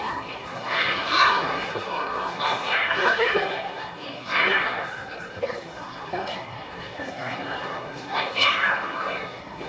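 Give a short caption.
Several young children's voices chattering, calling out and squealing over one another as they play, without a break.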